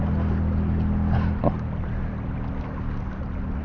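Spinning reel being cranked to wind in line, a steady whir that stops with a click about one and a half seconds in, over the rush of a small stream.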